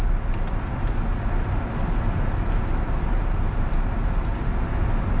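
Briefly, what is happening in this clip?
A car driving at about 20 mph, heard from inside the cabin: a steady low rumble of tyres on the road and the engine.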